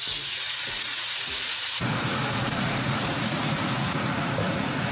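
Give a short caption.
Onion slices cut into thick discs sizzling as they pan-fry.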